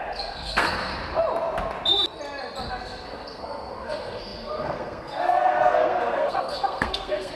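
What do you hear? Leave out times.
Basketball game play in a large gym hall: a ball bouncing on a wooden court with intermittent impacts, and players' voices shouting across the hall.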